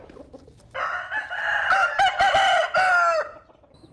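Rooster crowing: one long, loud crow that starts about half a second in and lasts about two and a half seconds, wavering in pitch and dropping away at the end. A few short, soft sounds come before it.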